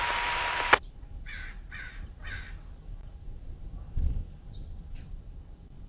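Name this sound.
radio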